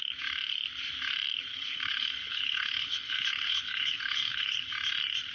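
Chorus of frogs calling: short, repeated calls overlapping one another a few times a second, with no let-up.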